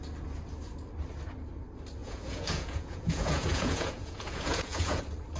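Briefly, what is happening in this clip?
A large cardboard shipping box being set down and its flaps pulled open.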